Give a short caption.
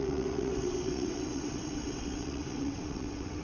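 SNCF TER electric train moving past the platform.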